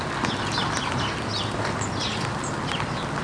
The Poplars High Street Salters Road Elsdon Road Henry Street Hedley Terrace
Tucked into the laurel
as the rain begins
to the chat of sparrows
On the seventh floor
workmen shout
as they hand down planks
On a far skyline
jackdaws dot and shuffle
North East England, England, United Kingdom, 10 March 2021, 09:17